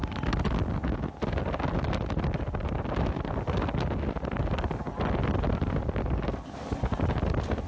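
Heavy wind buffeting the phone's microphone aboard a Bayliner Capri runabout under way at speed, with rushing water and engine noise mixed in underneath. The buffeting comes in uneven gusts, dipping briefly a couple of times.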